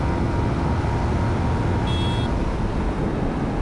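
Steady wind rush over the microphone with the Yamaha MT-15's 155 cc single-cylinder engine running at high revs in sixth gear, at about 130 km/h. A brief high tone sounds about halfway through.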